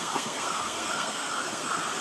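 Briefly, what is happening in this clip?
Forest ambience.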